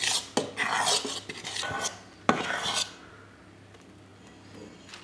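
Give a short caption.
A kitchen utensil scraping and stirring against a bowl in a few long strokes.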